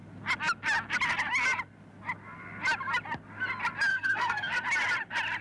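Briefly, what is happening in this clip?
A flock of birds calling, many calls overlapping one after another.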